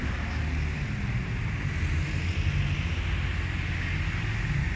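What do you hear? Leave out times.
Street traffic close by: motor vehicle engines running with a low steady hum over an even road noise.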